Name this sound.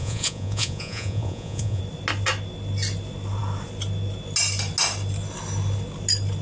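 whisk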